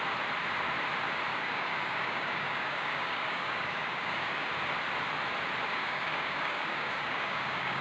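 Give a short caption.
Heavy tropical rain pouring steadily, a dense, even hiss of downpour.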